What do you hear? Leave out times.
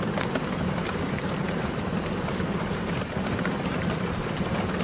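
Steady rain with many small scattered droplet ticks, a continuous even hiss that never lets up.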